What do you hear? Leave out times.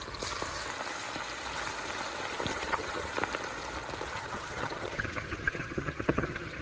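Pieces of lamb frying in hot fat in a large steel wok, a steady, dense sizzle that starts abruptly.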